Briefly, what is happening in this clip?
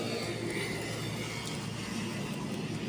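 A steady engine hum, running evenly throughout.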